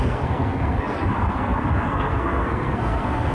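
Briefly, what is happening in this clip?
Outdoor road-traffic noise.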